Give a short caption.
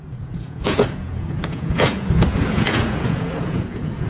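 Heavy cleaver chopping on a thick wooden chopping block: single sharp knocks at uneven intervals, a dozen or so.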